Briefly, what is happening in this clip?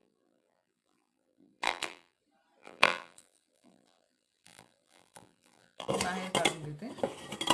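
Pressure cooker being opened: metal scraping and clatter as the lid is twisted free and lifted off.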